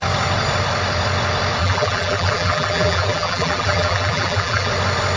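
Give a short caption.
International T444E 7.3-litre V8 diesel idling steadily.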